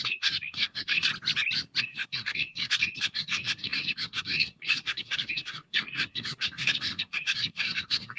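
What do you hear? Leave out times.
Busy, continuous chatter of bulbuls, many birds calling over one another in rapid repeated chirps: a bird-lure recording of sooty-headed bulbuls mixed with ruby-throated bulbuls.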